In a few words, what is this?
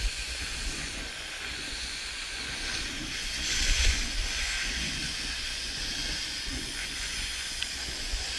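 skis on snow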